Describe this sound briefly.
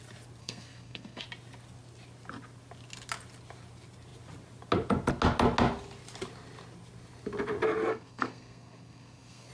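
A plastic gold snuffer bottle squeezed over a water-filled plastic gold pan, squirting out its flour-gold concentrate.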